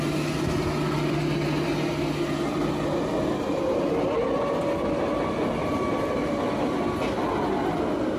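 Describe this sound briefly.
24 x 120 Summit engine lathe running under power: a steady hum from the geared drive.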